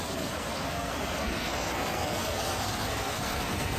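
Wind buffeting the phone microphone in a rough, uneven rumble, with road traffic passing.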